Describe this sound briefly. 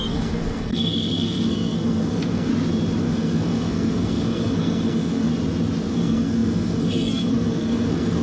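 Steady low hum of street noise with vehicle horns tooting briefly several times.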